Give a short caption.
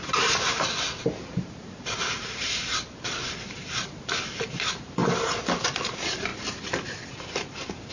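Folded paper origami toy being handled, its pleats rustling and crackling in many short snaps as hands open it out like a fan and close it again.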